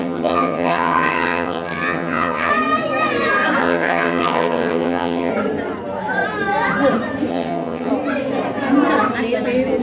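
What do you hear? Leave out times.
A group of women and children talking over one another: steady, overlapping chatter of many high voices, with no one voice standing out.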